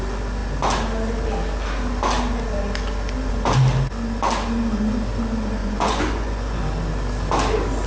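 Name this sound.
camera shutter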